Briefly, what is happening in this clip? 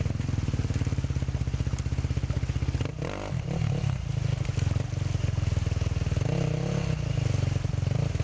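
Enduro motorcycle engine running at low revs, with a few short bursts of throttle, as the bike is worked up a steep rocky gully.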